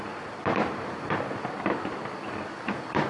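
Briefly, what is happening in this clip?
Aerial firework shells bursting one after another at uneven intervals, distant booms that each trail off in a rolling echo.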